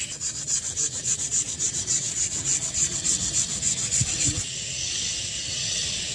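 Carved sandstone being rubbed by hand with a stone to finish and clean the carving, in quick scraping strokes about three or four a second. About four and a half seconds in, the strokes stop and a steady hiss takes over.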